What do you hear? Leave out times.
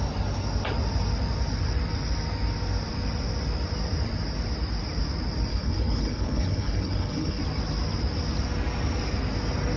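Insects buzzing steadily and high over a low traffic rumble.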